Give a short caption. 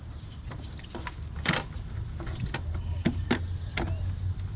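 Sharp clicks and knocks of plastic air intake parts being handled and pressed into place on a car engine, over a steady low rumble.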